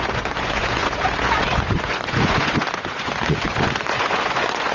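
Steady rain falling, a dense patter of drops with a few low thuds.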